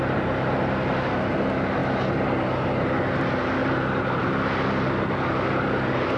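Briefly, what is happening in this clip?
Motorboat engine running steadily while the boat is under way, a constant even hum.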